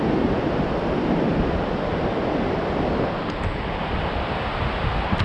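Ocean surf washing onto a sandy beach, mixed with wind buffeting the microphone. The sound cuts off abruptly near the end.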